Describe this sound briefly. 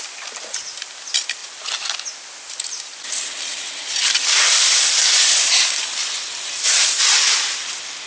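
Light rustles and clicks of bean sprouts being handled in a clay pot.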